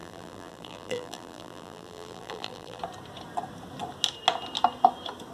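Scattered small clicks and taps as a small glass bulb is worked out of its plastic holder and the wires at its terminals are handled by hand, with a sharper run of clicks about three and a half to four and a half seconds in.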